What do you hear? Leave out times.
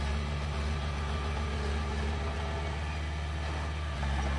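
Heavy diesel machinery engine running steadily, its low note stepping up and down slightly a few times as the machine works.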